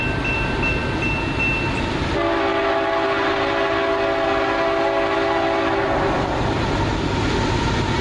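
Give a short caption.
Third-generation Nathan K5HL air horn on a Union Pacific GE AC4460CW locomotive sounding the grade-crossing pattern.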